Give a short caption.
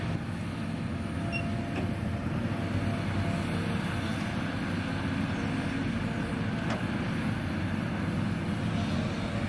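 Hitachi Zaxis 350H excavator's diesel engine running under load while it digs and swings soil into a dump truck: a steady low hum with tones that strengthen and fade now and then.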